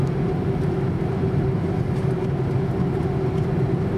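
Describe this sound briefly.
Airbus A330-300's Rolls-Royce Trent 700 turbofan engines running at low taxi thrust, heard from inside the cabin over the wing as a steady hum with a few held tones that neither rise nor fall.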